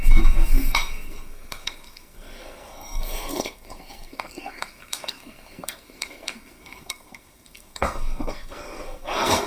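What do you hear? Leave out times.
Chopsticks clicking and scraping against a glass bowl, with a person chewing noodles.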